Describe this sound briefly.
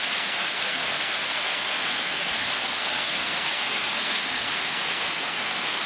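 Yamabiko Falls, a tall waterfall pouring down a rock cliff onto rocks, making a loud, steady hiss of falling and splashing water.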